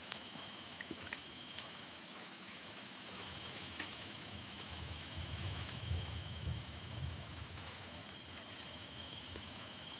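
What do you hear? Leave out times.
Steady chorus of forest insects: several high, unbroken trilling tones layered together, one of them pulsing rapidly.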